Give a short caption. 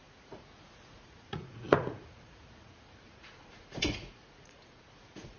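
Kitchen items being put away on a counter.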